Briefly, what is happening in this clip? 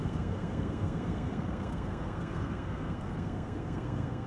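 Steady road and engine noise inside the cabin of a moving vehicle, a low rumble with a faint hum.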